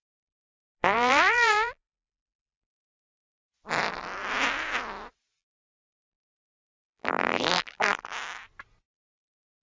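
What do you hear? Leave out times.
A string of about fifteen short fart sounds, each cut off into dead silence before the next, some sliding up or down in pitch.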